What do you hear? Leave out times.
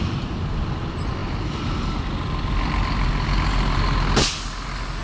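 Busy road traffic: cars, minibuses and trucks passing close, their engines and tyres running continuously.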